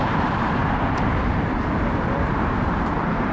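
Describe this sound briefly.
City road traffic ambience: a steady wash of cars going by on the road alongside.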